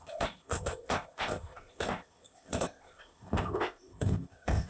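Computer keyboard and mouse clicking: a string of short, irregularly spaced clicks while a value is entered.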